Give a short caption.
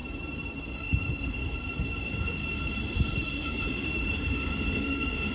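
Thameslink Class 700 electric train moving slowly past on the platform line.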